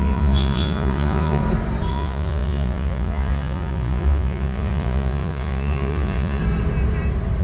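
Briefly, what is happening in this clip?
Steady low rumble of a car's engine and road noise heard inside the cabin while driving, with quiet voices of passengers over it.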